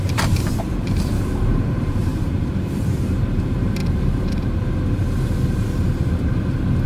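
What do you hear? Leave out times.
Inside a Ford car driving slowly: steady low engine and tyre rumble.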